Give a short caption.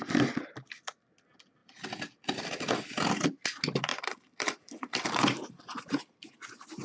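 Box cutter slitting the packing tape along a cardboard box's seam, with scratching and scraping of the cardboard as it is handled.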